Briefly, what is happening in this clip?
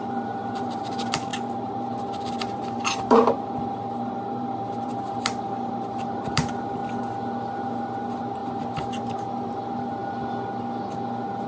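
Scattered sharp clicks and scrapes of a paring knife cutting into lemon peel and tapping the wooden cutting board.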